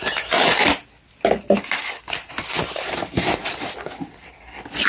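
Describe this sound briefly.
Candle packaging being torn open and crinkled by hand: irregular tearing and rustling.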